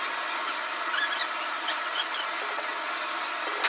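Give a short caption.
Kitchen sound sped up: voices and kitchen clatter turned into rapid, high squeaky chirps over a steady hum.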